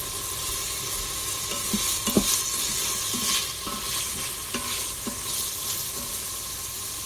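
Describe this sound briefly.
Garlic, bell pepper and spices sizzling in hot oil in a stainless steel pot, stirred with a wooden spatula that scrapes and clicks against the pot.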